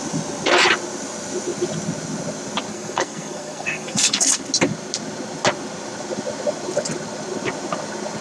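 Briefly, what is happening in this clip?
Kitchen handling noises around a saucepan on an electric stove burner.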